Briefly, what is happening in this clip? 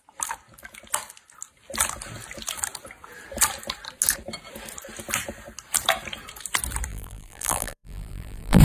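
Hands squishing slime.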